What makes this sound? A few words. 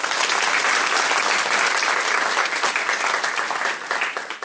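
applause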